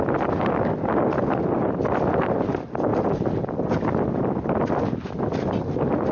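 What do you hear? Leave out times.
Wind buffeting an exposed camera microphone: a steady rushing noise that swells and eases, with many small knocks and crunches through it.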